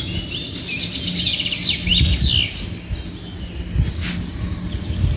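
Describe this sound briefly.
Songbirds chirping and singing in many short phrases throughout.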